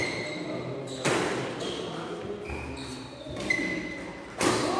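Badminton doubles rally in a sports hall: two loud racket hits on the shuttlecock, about a second in and near the end, each ringing off the hall. Between them come short, high squeaks of players' shoes on the court.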